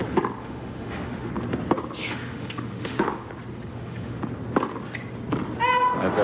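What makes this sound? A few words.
tennis ball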